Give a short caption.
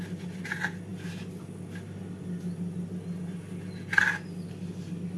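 Knife cutting the crusts off slices of white bread on a wooden cutting board: a few short scratchy strokes.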